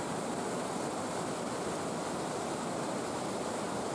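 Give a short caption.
Whitewater of the Krimmler Ache mountain river rushing over boulders, with the Krimml Waterfalls crashing down. A loud, steady rush of water throughout, with no break or change.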